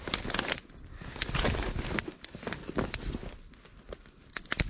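Rummaging in a soft fabric bag: irregular rustling and crinkling of the bag's material, with scattered small clicks and knocks as things inside are handled.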